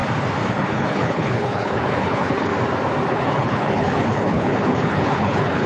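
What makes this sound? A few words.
jet engine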